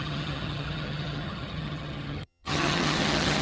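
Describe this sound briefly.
Heavy vehicle engine running steadily, in several short stretches broken by sudden brief silences, louder in the last stretch.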